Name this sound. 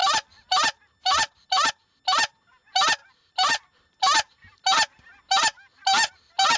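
goose call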